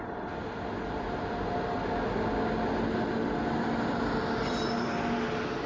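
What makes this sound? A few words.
train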